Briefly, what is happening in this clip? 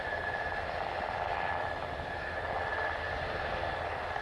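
Mitsubishi F-2's F110 turbofan whining as the jet taxis, a steady high tone over a broad rush.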